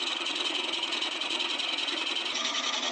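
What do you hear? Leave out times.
Wood lathe spinning a walnut spoon blank while a hand-held turning tool cuts it.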